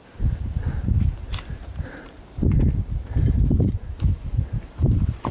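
Wind buffeting the microphone in irregular gusts, heavier in the second half, with a couple of faint clicks.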